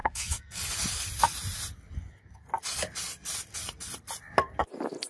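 Liquid sprayed onto a taped knife blade: a hiss of about two seconds, then a quick run of short spray bursts.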